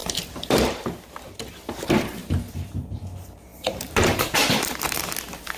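Several dull thunks of a partly filled plastic water bottle being flipped and knocking down onto a hard surface. The loudest comes about half a second in, with others about one and a half and three and a half seconds in.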